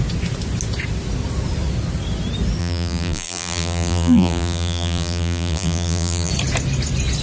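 An airgun fires a line-tethered fishing dart once, a single sharp crack about three and a half seconds in, followed under a second later by a short low falling sound. Birds chirp in the background.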